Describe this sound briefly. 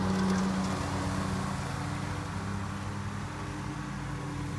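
Ferris zero-turn riding mower running steadily under load as it mows, its engine note swelling and easing a little as it moves about the lawn.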